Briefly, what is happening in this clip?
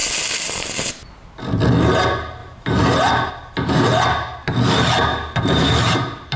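A hand file rasping back and forth over a metal slicer crank handle clamped in a bench vise.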